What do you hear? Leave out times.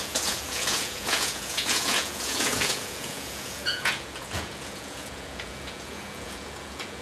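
A rubber-gloved hand working the wet body of a monkfish hanging from a hook.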